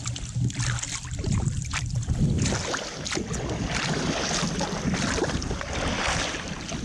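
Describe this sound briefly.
Sea kayak being paddled through open water, with paddle splashes and water washing along the hull in irregular strokes.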